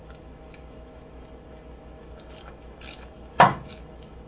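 A few light ratchet clicks as a wrench torques a bolt into a Harley Dyna's aluminum inner primary case. About three and a half seconds in comes a single loud, sharp pop with a short ring: the 5/16-18 bolt's threads stripping out of the case as the misaligned primary shifts.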